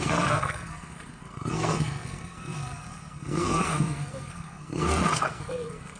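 A Hero commuter motorcycle's small single-cylinder four-stroke engine running, revved up in short bursts about five times over a steady idle.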